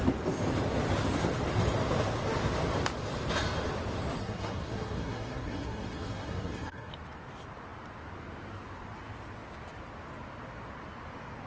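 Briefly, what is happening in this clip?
Double-stack container freight train rolling past at speed: a steady wheel-on-rail rumble with frequent sharp clanks and clicks from the passing cars.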